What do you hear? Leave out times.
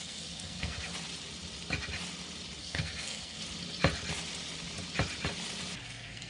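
Sausages sizzling as they fry in oil in a small square pan.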